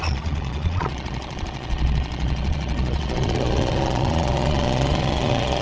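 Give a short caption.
Dinghy's small outboard motor running and picking up speed as the boat moves off.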